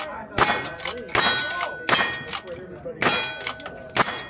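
Lever-action rifle fired about once a second, five shots in all, each shot followed by the ringing clang of a steel target being hit.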